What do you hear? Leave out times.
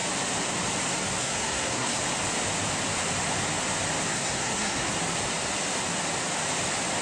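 A creek in flood, brown water rushing over rocks in whitewater rapids: a loud, steady rush of water that does not let up.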